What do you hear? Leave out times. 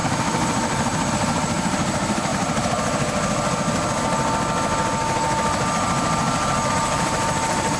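Helicopter running steadily on the pad, heard from its cabin at the open door: a loud, even rushing of engine and rotor with a constant high whine over it.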